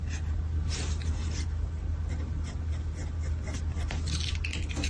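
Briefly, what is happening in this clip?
Pentel GraphGear 500 0.5 mm mechanical pencil scratching faintly across sketchbook paper in short, light sketching strokes, with a steady low hum underneath.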